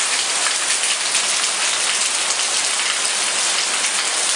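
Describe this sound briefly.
Heavy rain falling steadily on foliage and roofs, a dense, even hiss.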